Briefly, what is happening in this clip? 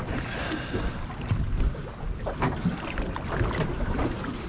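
Wind buffeting the microphone on a small boat at sea, with choppy water washing against the hull and scattered knocks of gear being handled on deck.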